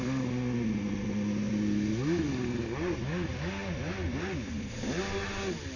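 Stand-up freestyle jet ski's 760 engine running at steady throttle for about two seconds, then revved up and down in quick throttle blips, about two a second.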